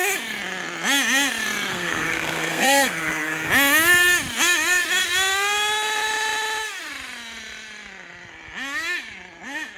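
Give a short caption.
Small nitro two-stroke engine of an HPI Racing RC ATV (Savage 25 based) revving in repeated blips and rising and falling runs.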